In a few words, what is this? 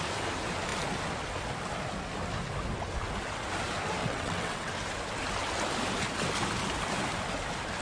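ocean waves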